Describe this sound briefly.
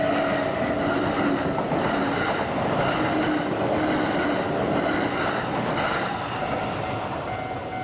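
A Japanese level-crossing alarm bell rings as a Kintetsu Osaka Line electric train runs past, its wheels clattering over the rail joints.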